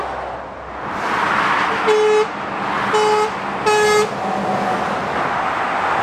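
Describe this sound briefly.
Steady motorway traffic rushing past, with a vehicle horn sounded several times.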